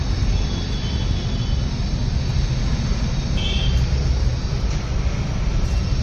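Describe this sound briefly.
Steady low rumble of street background noise.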